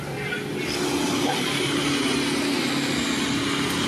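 A motor vehicle engine running steadily, a low hum that comes up about a second in.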